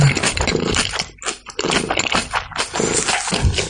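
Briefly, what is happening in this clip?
Close-miked chewing and crunching of a mouthful of rice pancake wrapped in lettuce with trout and pear.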